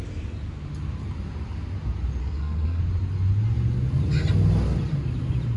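Low rumble of road traffic, swelling about three to four and a half seconds in as a vehicle passes, then easing off.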